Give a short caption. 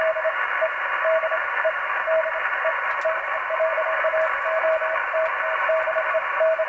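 Morse code (CW) tone keyed on and off through heavy static from an HF ham radio transceiver's speaker on the 7 MHz band.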